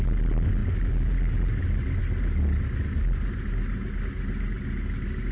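Motorcycle engine running with a steady low rumble as the bike slows and comes to a stop; the sound eases off a little in the second half as the bike comes to rest.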